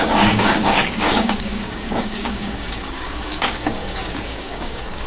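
A spoon stirring and scraping a sauce in a kadai (wok), with irregular clicks of the spoon against the pan over a light sizzle.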